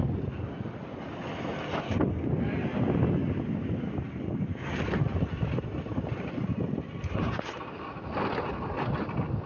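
Wind buffeting the microphone on a moving motorcycle, surging unevenly, with the bike's engine running underneath.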